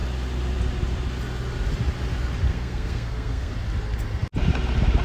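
Heavy diesel engine of earthmoving machinery running steadily with a low rumble. The sound cuts out for an instant just before four and a half seconds in, then the rumble comes back a little louder.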